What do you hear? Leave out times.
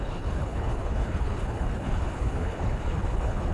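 Steady rush of a fast, choppy river current.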